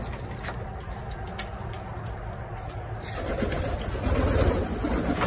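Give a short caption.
Domestic pigeons cooing in a loft.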